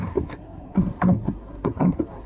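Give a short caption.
Books being picked up and set down on a tabletop one after another.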